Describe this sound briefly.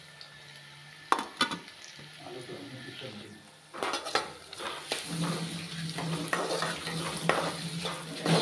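Onions, green chillies and ginger-garlic paste sizzling in oil in a metal kadai while a slotted steel spatula stirs and scrapes the pan.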